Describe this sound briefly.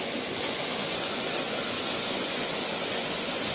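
Steady rushing of a waterfall pouring into a rock pool, an even noise with no breaks.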